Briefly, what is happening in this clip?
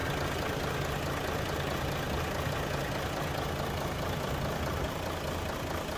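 Mercedes-Benz Actros 4140 tipper's V6 diesel engine idling steadily.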